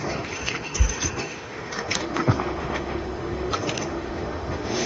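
Cat chewing dry kibble: faint, irregular little crunches.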